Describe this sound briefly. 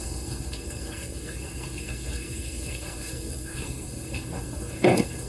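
Cola poured from a can into a steel mixing bowl of liquid batter, a faint trickling and dripping.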